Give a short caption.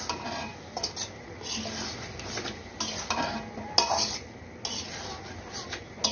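Metal spatula repeatedly scraping and knocking against a metal karai as cauliflower and potato are stir-fried (bhuna) in spice paste, over a sizzle of frying oil.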